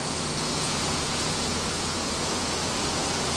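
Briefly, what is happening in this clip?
Refrigerator shredding and recycling line running: a loud, steady rushing noise with a low machine hum underneath and scattered small ticks, one sharper click late on.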